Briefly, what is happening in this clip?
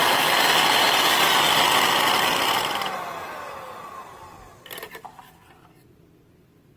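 Electric hand mixer with twin wire beaters running in a stainless steel bowl, whipping an egg batter.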